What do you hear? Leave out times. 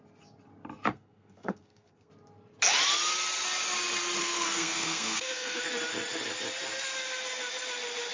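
A few faint clicks.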